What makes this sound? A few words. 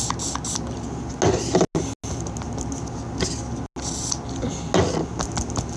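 handling noise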